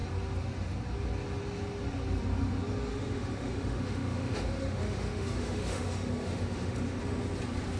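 Sennebogen material handler's diesel engine and hydraulics heard from inside its cab as the boom and grab swing: a steady low drone with a humming tone that comes and goes, and a few light ticks.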